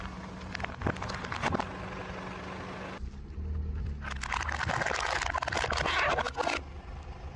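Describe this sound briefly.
A car tyre rolls slowly over small objects on asphalt, with the engine's low hum underneath. It makes a series of crunching, cracking bursts as plastic sauce cups and chocolate bars are squashed.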